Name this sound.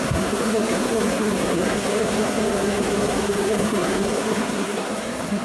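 honeybees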